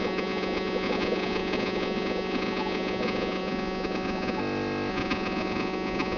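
A motor running steadily: a constant machine hum made of many even tones, unchanging in pitch or level.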